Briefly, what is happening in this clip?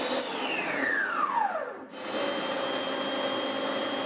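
Snow Joe 18-inch hybrid single-stage snowblower's 13.5-amp electric motor and rubber auger paddles running on corded power with no load, a steady high whine over a rushing hum.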